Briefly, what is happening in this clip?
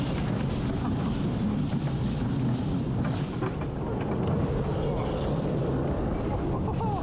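Mack Rides extended wild mouse coaster car running along its steel track: a steady, loud rumble and clatter of the wheels, with rushing air on the rider-mounted microphone.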